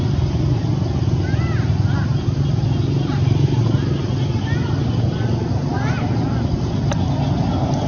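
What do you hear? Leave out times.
Steady outdoor background rumble like vehicle traffic.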